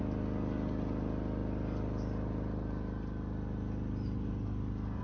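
Small engine running steadily at an even speed, close by.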